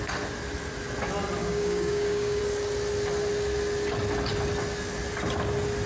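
Movable partition wall panel rolling along its overhead track as it is pushed into place, with several sharp knocks and clicks from the panel and its trolley, over a steady hum.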